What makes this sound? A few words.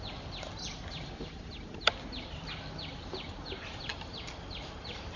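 animal chirp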